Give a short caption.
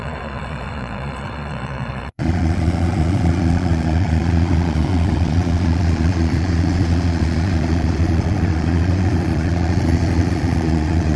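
Tractor engine running steadily while pulling a mixer feed wagon that is unloading feed along a trough.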